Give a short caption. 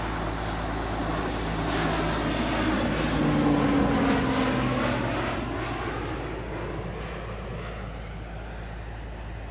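Low-flying crop-dusting airplane passing overhead.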